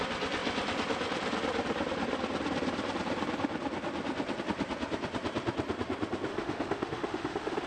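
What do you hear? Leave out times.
Kaman K-MAX helicopter's intermeshing twin rotors beating with a rapid, even blade slap over the running turbine as the helicopter comes down and sets down to land.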